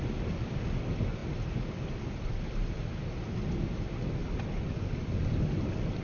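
Steady rain during a thunderstorm, with a low, continuous rumble of thunder underneath and a scatter of light raindrop ticks.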